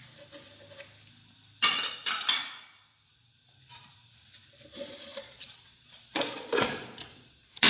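Clinks and knocks of a spoon and lid on a glass food-processor bowl as spices go in and the lid is fitted; near the end the food processor's motor starts up loudly and steadily, grinding raw chicken with spices for kofta.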